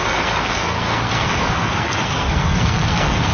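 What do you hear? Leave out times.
Steady rain falling, an even hiss of drops.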